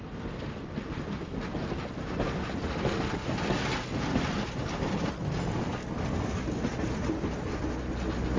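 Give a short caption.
Passenger railroad cars rolling past, their steel wheels clicking over the rail joints.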